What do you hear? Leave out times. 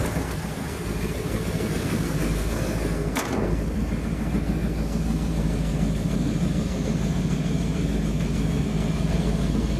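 Ford pickup's engine idling steadily on a newly fitted carburetor, which the owner says has cured its overly high idle.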